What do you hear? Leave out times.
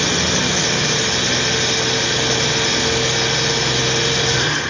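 Electric mini food chopper grinding dry biscuits into crumbs.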